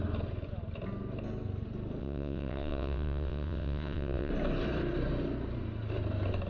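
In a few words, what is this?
truck engine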